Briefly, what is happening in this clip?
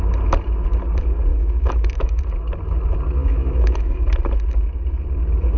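Wind buffeting the microphone of a GoPro on a moving bicycle: a steady deep rumble.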